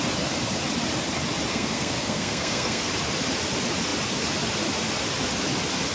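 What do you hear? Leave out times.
Waterfall rushing steadily, brown foaming river water pouring over rock ledges.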